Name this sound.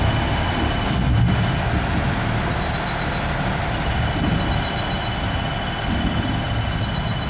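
rumble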